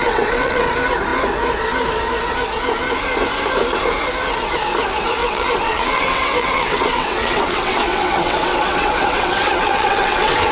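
Electric drive motor and gearbox of a 1/12-scale Fayee FY004A 6x6 RC truck whining steadily as it drives, the pitch shifting a little with speed, over the crackle of its tyres on dry leaves and a few sharp clicks.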